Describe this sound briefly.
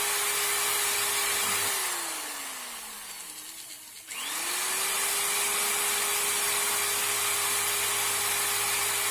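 Electric hand drill boring holes through a switchboard sheet.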